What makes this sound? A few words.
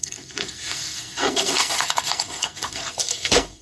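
paper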